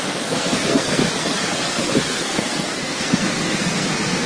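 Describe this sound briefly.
Water pouring over a wide man-made weir into a pool: a steady, even rush of falling water.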